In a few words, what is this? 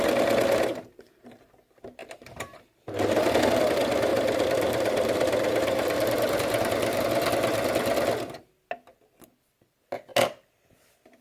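serger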